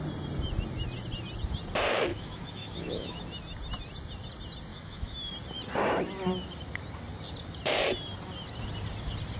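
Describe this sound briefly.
Small birds chirping in the bush.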